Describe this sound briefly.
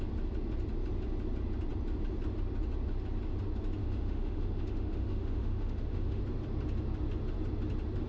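MVTV-2 overhead-line maintenance railcar's diesel engine running steadily, a low drone heard from inside the cab.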